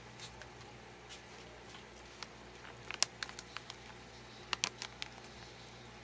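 Plastic snack bag crinkling in a hand, a scatter of short sharp crackles about halfway through, over a steady low hum.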